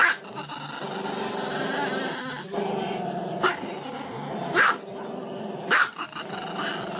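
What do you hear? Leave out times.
Chihuahua howling with its muzzle raised: long, wavering, drawn-out notes broken by frequent short, sharp yips.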